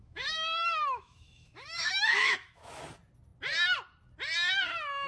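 Domestic cat meowing loudly and repeatedly: four long, drawn-out meows that rise and then fall in pitch.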